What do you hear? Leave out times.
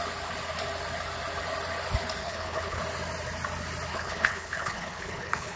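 Vintage Rex Cole hassock fan running steadily: a constant rush of air over a low motor hum.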